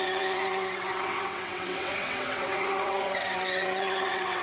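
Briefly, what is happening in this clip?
BMW E46 M3 CSL's straight-six held at high, nearly steady revs through continuous donuts, with tyres squealing and scrubbing on wet tarmac.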